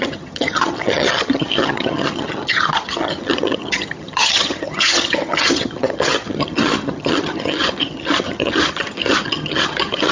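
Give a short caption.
Close-miked eating sounds: a person biting into and chewing crispy fried chicken skin and shredded green papaya salad, with dense, sharp crunches.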